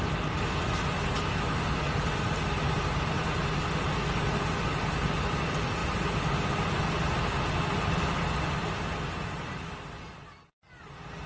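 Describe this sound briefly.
Running noise of a Mitsubishi Fuso Aero King double-decker bus heard inside the upper deck: a steady engine rumble with road and cabin noise.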